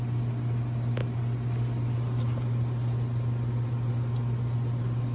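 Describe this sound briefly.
A steady low hum that holds the same pitch throughout, with a few faint clicks over it.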